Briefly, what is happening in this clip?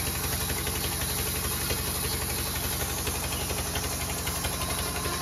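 Band saw mill running and ripping lengthwise through a large log slab, its drive giving a steady, rapid rhythmic throb under the sawing.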